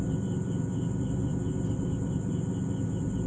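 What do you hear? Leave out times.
Prestige PIC 16.0 induction cooktop running under a steel pot of water.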